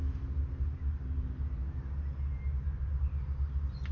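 2008 Valtra N91's 4.4-litre four-cylinder diesel engine idling with a steady low rumble.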